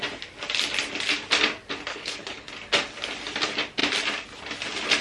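Wrapping paper crinkling and rustling as it is folded and pressed around a gift box, in quick irregular crackles with a few sharper snaps.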